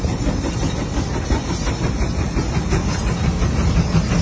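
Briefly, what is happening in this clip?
Large steam traction engine pulling a wide gang plow under load.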